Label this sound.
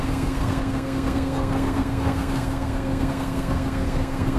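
motorcycle engine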